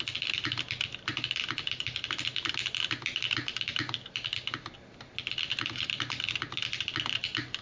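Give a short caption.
Fast, continuous typing on a Mode Sonnet mechanical keyboard: a carbon fiber plate with no foam, lubed and filmed Zaku switches and GMK Norse keycaps.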